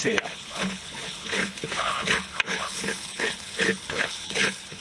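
A spatula stirring and scraping through frying onion masala in a pan, in quick repeated strokes about two to three a second, over a steady sizzle.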